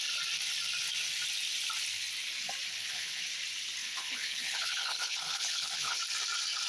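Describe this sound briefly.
Chicken seekh kebabs shallow-frying in hot oil in a frying pan.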